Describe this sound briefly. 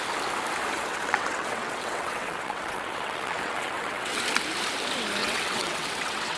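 Steady rush of a flowing river, with a few faint clicks now and then.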